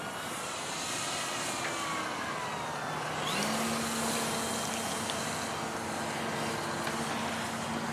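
Electric motor and propeller of a Dynam RC model airplane whining in flight, its pitch rising and falling as it passes. About three seconds in, a steady low hum joins it.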